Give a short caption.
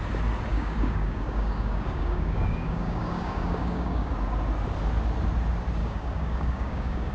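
Steady road traffic noise with a low rumble, cars running along the street.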